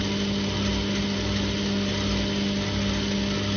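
Homemade lathe running at low spindle speed with a steady mechanical hum while cutting an M12×1 thread.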